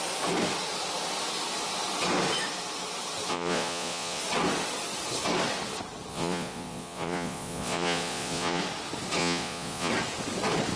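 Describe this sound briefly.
Steam locomotive hissing as it stands.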